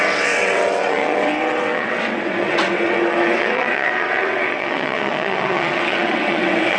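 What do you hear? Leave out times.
Strictly stock race cars running hard on a short oval, several engines at high revs with their pitch rising and falling, played back through a television's speaker.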